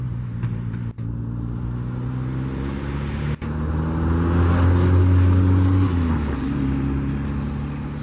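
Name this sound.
finch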